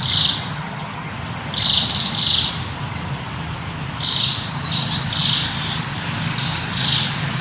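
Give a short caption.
Small birds chirping.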